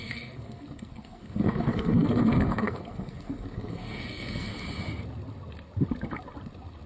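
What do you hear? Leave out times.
Underwater scuba breathing heard through a GoPro housing: a hiss on each inhale through the regulator.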